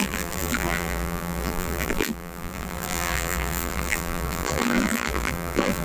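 Clicks and knocks of plastic centre-console trim being handled by hand: a few sharp single clicks, then a louder cluster of knocks about five seconds in and another near the end.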